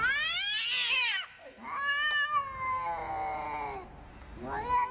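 Cats caterwauling in a face-off: long, wavering yowls. The first rises and falls in the opening second and a half, a lower drawn-out one slowly falls from about two to four seconds, and a third starts rising near the end.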